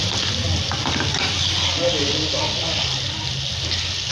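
Boiled mash (urad) dal frying in its masala, sizzling steadily, with a few sharp clicks of the stirring spoon against the pot in the first second and a half.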